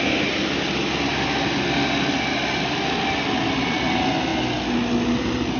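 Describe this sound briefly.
Diesel dump truck engine running as the loaded truck drives slowly.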